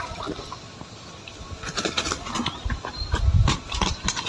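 A splash as a small hooked fish is pulled up out of a weedy pond, dying away within the first moment. Then irregular rustling and crackling in the bankside plants, with a sharp knock about three and a half seconds in.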